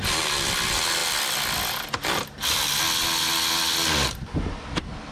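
Cordless screwdriver with an extension and 7 mm socket, driving trim screws into the dash panel. It runs in two bursts of about two seconds each with a short pause between, winding down in pitch as the second burst stops, and a few light clicks follow near the end.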